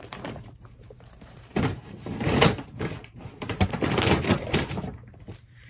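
A packaged mattress protector being handled: crinkling and rustling packaging with uneven clicks and knocks, loudest about two and a half seconds in.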